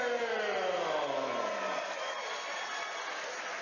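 A ring announcer's long, drawn-out call over the PA, one held note sliding slowly down in pitch and ending a little under two seconds in. A cheering crowd carries on under and after it.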